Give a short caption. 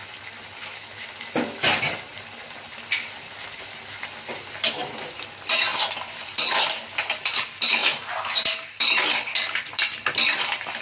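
Metal spatula scraping and clanking against a metal wok as green mussels in their shells and chunks of corn are stirred through a thick sauce. A few separate knocks come first.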